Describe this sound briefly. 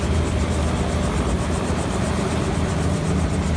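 Small tour helicopter running on the ground, giving a steady low engine hum.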